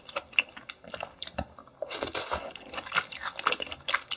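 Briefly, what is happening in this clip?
Close-miked chewing of steamed yellow stingray: steady wet, smacking mouth sounds with many quick clicks.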